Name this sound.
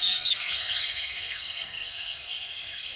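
birds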